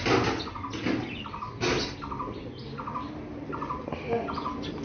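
Rose-ringed parakeets chattering in short, rapid chirps. One is bathing in a water bowl, and its splashing and wing-flapping makes two loud bursts, about a third of a second in and again about two seconds in.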